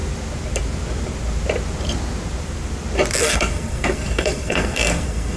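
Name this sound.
cable tie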